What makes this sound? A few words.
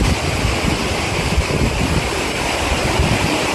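waterfall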